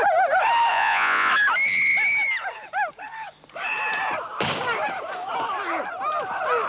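Several Huron warriors yelling wavering war whoops that overlap one another, loud and continuous, with one sharp bang like a shot about halfway through.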